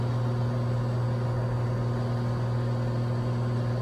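Cessna 182's six-cylinder piston engine and propeller during the climb-out after takeoff, heard inside the cabin as one steady low drone that holds its pitch throughout.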